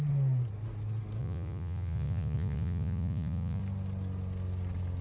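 Honda Civic Si's four-cylinder engine running under way, heard from inside the cabin. Its note steps down in pitch about half a second in, just after a brief louder surge, then holds steady.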